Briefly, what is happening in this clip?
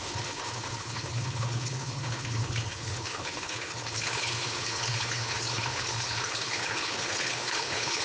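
Beef pieces sizzling in hot oil with fried onions in a cooking pot.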